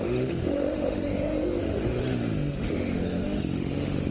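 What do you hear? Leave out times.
Motocross bike engine heard from on board, revving up and falling back again and again through the ride, with wind rushing over the microphone and some clatter.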